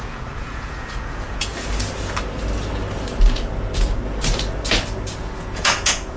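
A string of sharp clicks and light taps from things being handled, the loudest about halfway through and twice near the end, over a low rumble.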